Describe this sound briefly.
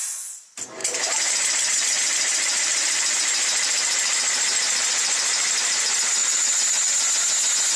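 Vertical sawmill running and cutting through a log as powered spiked rollers feed it past the saw.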